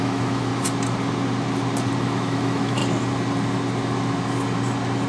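T-fal air fryer running mid-cook, its fan giving a steady hum with a low drone. A few faint ticks come over it.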